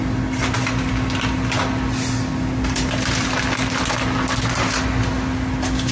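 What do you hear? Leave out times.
Light clicks and crinkles from a plastic bag and its packaging being handled.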